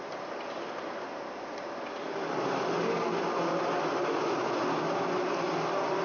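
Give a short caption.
Slide carousel projector running.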